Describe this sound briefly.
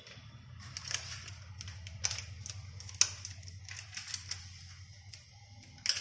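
Irregular light clicks and taps of a smartphone being handled, over a steady low hum.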